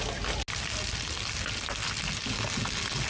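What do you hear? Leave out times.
Eel pieces, chopped garlic and chili frying in hot oil in a nonstick pan: a steady sizzle broken by many sharp clicks and scrapes of a spatula stirring.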